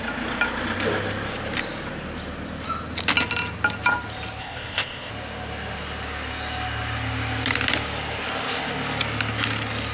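Light metallic clicks and taps from a small screwdriver and the metal cover plate as the cover is unscrewed and lifted off a chainsaw carburetor. They come in two short clusters, about three and seven and a half seconds in, over a low steady hum.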